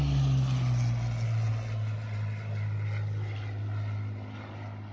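Propeller-driven piston aircraft engine running with a deep, steady drone. The drone dips slightly in pitch within the first second and then slowly fades.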